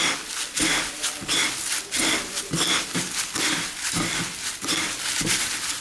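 Fingers stirring and rubbing dry breadcrumbs with chopped parsley and grated cheese in a ceramic bowl: soft gritty rustling in quick repeated strokes, about three a second.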